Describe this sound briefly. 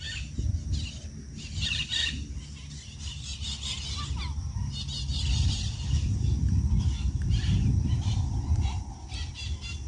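Birds chirping and calling in short notes over a low rumble of wind on the microphone.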